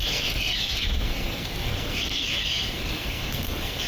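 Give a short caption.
Outdoor ambience under a fruiting jambolan tree: leaves rustling and handling clicks as the phone is moved through the branches, with faint high bird chirps and some wind rumble on the microphone.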